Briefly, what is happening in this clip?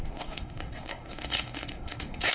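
Foil trading-card pack wrapper crinkling as it is opened and the cards inside are handled, in a run of short rustling bursts.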